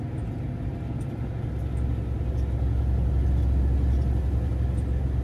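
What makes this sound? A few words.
truck engine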